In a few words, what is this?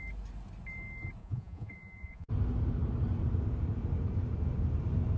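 car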